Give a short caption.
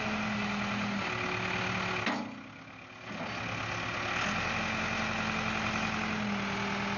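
Case 580K backhoe's four-cylinder turbo diesel engine running steadily.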